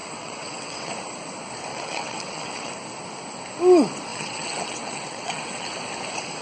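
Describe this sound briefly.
Steady rushing of water from distant river rapids and falls.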